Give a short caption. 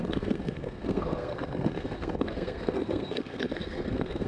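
Road bike riding over cobblestones: a continuous, dense rattling clatter of tyres, frame and fittings juddering on the pavé.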